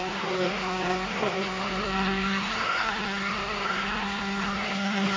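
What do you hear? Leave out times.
Steady hum of a power tool's motor running in the background, with a few light knocks as a door-card board is handled on a wooden table.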